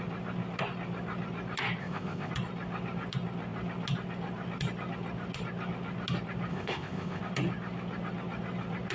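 Hammer blows on a wooden post at a steady pace, about one strike every three-quarters of a second, over the steady low hum of sawmill machinery running.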